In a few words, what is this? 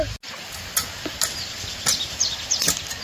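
tool strikes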